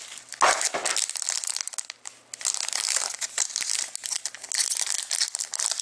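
Foil wrapper of a hockey card pack crinkling and being torn open by hand, with a single thump under half a second in and a short lull about one and a half seconds in.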